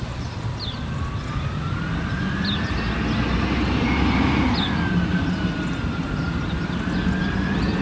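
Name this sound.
siren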